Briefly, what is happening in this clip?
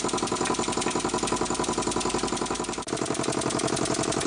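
KMV SD01 vertical toy steam engine running steadily on live steam under load, driving a fan by belt.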